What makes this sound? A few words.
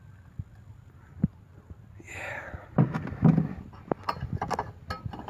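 cookware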